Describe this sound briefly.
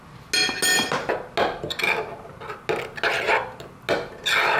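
Metal spoon clinking and scraping against a small ceramic bowl while stirring a thick seasoning sauce.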